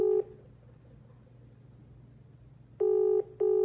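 WhatsApp outgoing-call ringing tone: short, steady beeps in pairs, repeating about every three seconds while the call rings unanswered. One beep ends just after the start and a pair comes about three seconds in.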